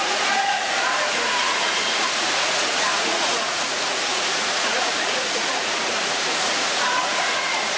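Steady wash of noise in a large indoor pool hall during a race: swimmers splashing through butterfly strokes, mixed with the indistinct voices of spectators.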